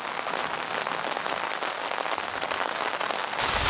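Heavy rain on a sailboat's cabin windows and deck: a steady hiss dotted with fine drop ticks. Near the end the sound changes and one sharp knock, the loudest sound, stands out.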